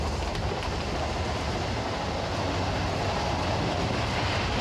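Passenger train carriage interior noise: a steady rumble and running noise of the train under way, growing slightly louder near the end.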